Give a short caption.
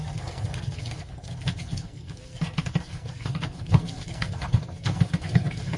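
Tap water running into a stainless steel kitchen sink while a hand scrubs the basin around the drain, with many small clicks and rubbing sounds from the scrubbing.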